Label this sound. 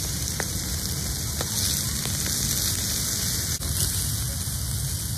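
grilling meat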